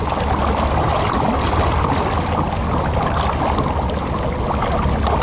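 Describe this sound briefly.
Steady wind and water noise around a small fishing boat on a lake.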